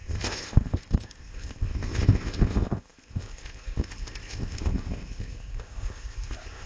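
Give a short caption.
Downhill mountain bike clattering and rattling over a rough dirt track at speed, with many sharp knocks from the bike and a constant rumble of wind over the camera microphone.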